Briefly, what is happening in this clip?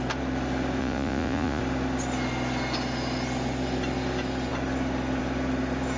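John Deere 2025R compact tractor's three-cylinder diesel engine running steadily while it powers the 270A backhoe digging a hole in soil, with a few sharp knocks as the bucket works.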